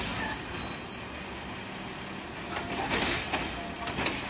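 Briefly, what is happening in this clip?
Mack LR garbage truck approaching at low speed, its engine running and growing louder.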